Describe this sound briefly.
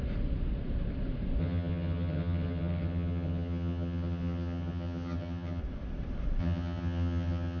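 Steady low rumble of engine and road noise, heard from inside the cab of a vehicle driving slowly.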